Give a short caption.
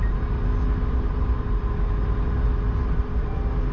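Steady cabin noise inside an Airbus A220 taxiing after landing: a low rumble from its Pratt & Whitney PW1500G geared turbofans at idle, with a steady hum held above it.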